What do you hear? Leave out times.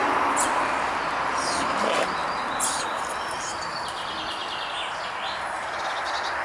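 Small woodland songbirds chirping and calling around seed feeders: short high chirps scattered through.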